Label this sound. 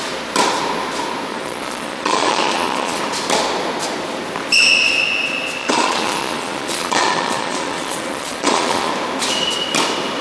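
tennis ball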